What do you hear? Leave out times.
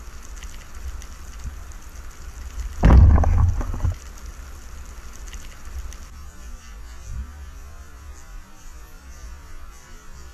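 Underwater ambience recorded in a diving camera housing: a low steady rumble with faint crackling.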